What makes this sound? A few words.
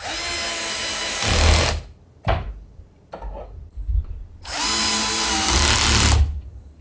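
drill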